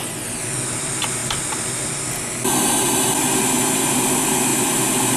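Steady background hiss with a faint whine falling in pitch in the first second and a single small click about one and a half seconds in; the hiss steps up suddenly a little under three seconds in and stays louder.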